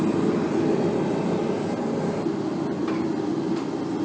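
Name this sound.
hammer on anvil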